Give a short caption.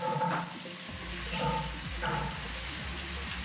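Marinated fish sizzling as it fries in hot oil in a frying pan.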